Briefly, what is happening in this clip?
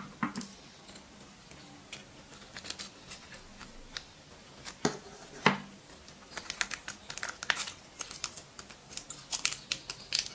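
Irregular small clicks and crinkles of a small plastic tube being handled and squeezed out over a glass baking dish.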